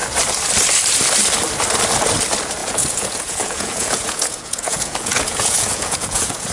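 Mountain bike riding a rough trail: continuous tyre noise over dirt and stones, with the bike clattering and rattling in many short, uneven knocks.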